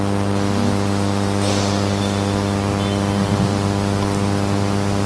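Steady electrical mains hum with a buzzing row of overtones, picked up through the microphone and sound system during a pause with no speech. A faint brief hiss comes about one and a half seconds in.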